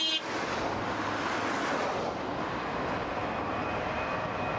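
Boeing 737-800's CFM56-7B jet engines at takeoff thrust as the airliner climbs out just after liftoff: a steady, loud jet roar. About half a second in, the sound changes abruptly from a set of steady tones to the broad roar, and its hiss softens as the jet climbs away.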